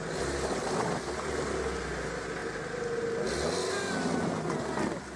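Lada Niva's engine revving up and down under load as it churns through a deep mud hole, wheels spinning in mud and water.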